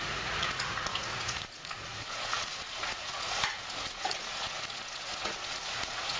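Sliced red onions sizzling in hot oil in a stainless steel pressure cooker while being stirred with a spoon: a steady hiss with scattered small crackles.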